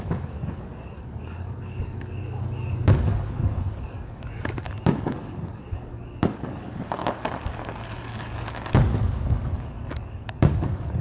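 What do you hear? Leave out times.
Aerial firework shells bursting in a fireworks display.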